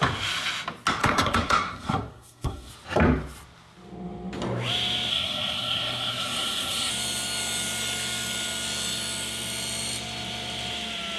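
A few knocks and rubs from handling plywood. Then, about four seconds in, a table saw starts up and rips a strip off a sheet of quarter-inch plywood for several seconds. It is switched off near the end, and its blade winds down with a falling whine.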